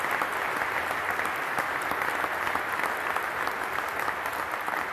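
A crowd applauding, with many hands clapping steadily.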